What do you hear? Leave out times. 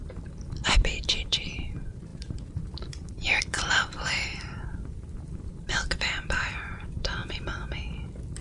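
Soft close-microphone whispering in several short phrases.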